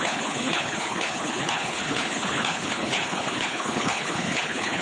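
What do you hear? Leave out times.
Automatic roll-fed paper bag making machine running.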